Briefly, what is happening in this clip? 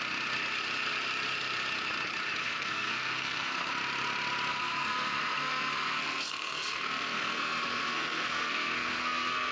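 Racing kart engine running hard, heard from on board.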